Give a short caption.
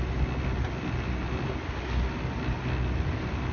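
Wind buffeting the microphone over the steady low hum of a motorboat engine, with the wash of water on the hull.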